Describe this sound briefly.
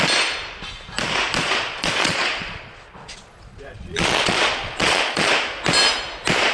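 Rapid pistol fire from a USPSA Carry Optics handgun: strings of quick shots, mostly in pairs, each with a short echo.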